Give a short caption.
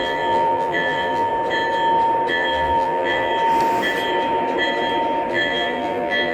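Lionel O-scale Union Pacific ES44AC model locomotive's onboard sound system sounding three short horn blasts.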